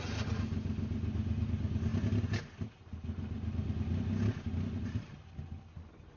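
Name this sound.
truck engine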